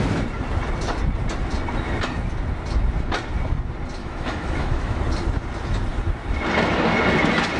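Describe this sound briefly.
Heritage train's wooden wagons running over jointed track: steady rumble and rattle with clickety-clack of the wheels over the rail joints.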